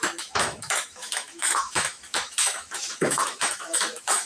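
Table tennis rally: the ball clicks sharply off the paddles and bounces on the table in a steady run of about two to three clicks a second.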